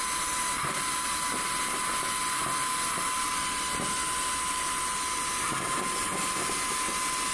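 Vacuum cleaner sucking dryer lint off a tabletop through the Hurricane Lint Lizard's long, narrow corrugated hose: a steady high motor whine over rushing air, with brief irregular ticks as bits of lint and grit are pulled in.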